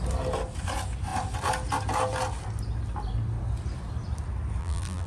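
An animal calling for about two seconds, a pitched, quavering call, over a low steady rumble.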